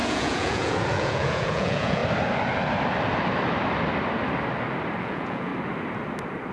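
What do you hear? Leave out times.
Boeing 737-200's Pratt & Whitney JT8D turbofan engines as the jet approaches and passes low overhead on landing.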